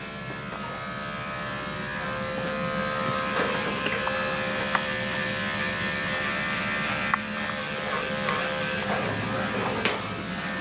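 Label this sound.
hair clippers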